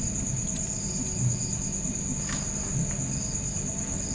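Steady, high-pitched insect trill that pulses about twice a second, with a couple of faint clicks: one right at the start, one about two and a half seconds in.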